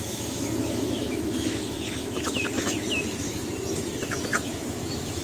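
Ducks giving a few short calls and quacks, a couple of high short chirps around the middle and a cluster of short quacks near the end, over a steady low background rumble.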